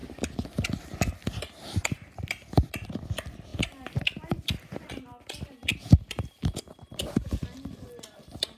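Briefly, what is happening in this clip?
Loud open-mouthed chewing close to the microphone.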